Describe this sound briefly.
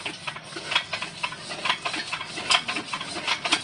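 A 12 hp single-cylinder stationary diesel engine being hand-cranked and catching.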